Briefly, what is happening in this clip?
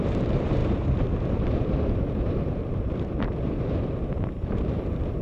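Wind rushing over the microphone of a camera on a moving road bicycle, a steady low roar.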